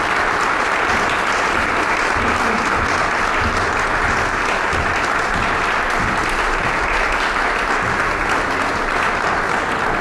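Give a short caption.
Audience applauding steadily with many hands clapping.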